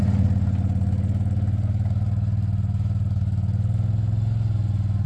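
ATV (quad bike) engine running steadily at a low, even pitch as it tows a trailer loaded with a shot moose over rough forest ground.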